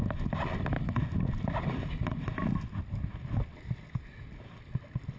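Kayak paddle strokes splashing water beside the boat, with many sharp ticks and knocks close to the camera. Busy for about the first three and a half seconds, then quieter.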